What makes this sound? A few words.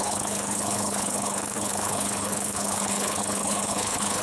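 lawn mower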